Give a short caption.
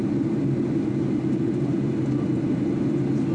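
Steady cabin noise inside a Boeing 737-800 in flight: the constant low drone of its CFM56 turbofans and the airflow over the fuselage, unchanging throughout.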